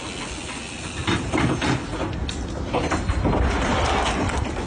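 Irregular footsteps and scuffs on an asphalt path as people walk with a group of dogs, with a brief stretch of wider noise about three and a half seconds in.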